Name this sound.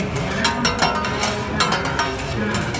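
griddle frying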